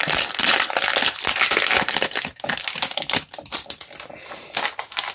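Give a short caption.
Foil booster-pack wrapper of a Magic: The Gathering pack crinkling and tearing as it is ripped open by hand.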